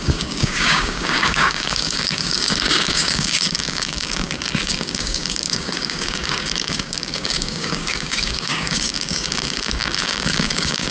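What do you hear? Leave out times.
Small newly lit kindling fire of feather-stick shavings and split wood crackling faintly, with scattered light clicks and knocks as thin split sticks are laid onto the flame.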